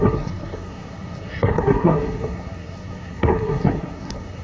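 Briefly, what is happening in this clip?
A series of distant explosive detonations.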